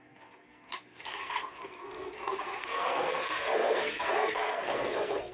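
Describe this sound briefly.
A small turtle moving about on a towel and a wooden floor.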